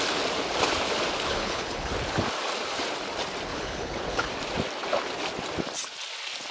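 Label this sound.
ocean waves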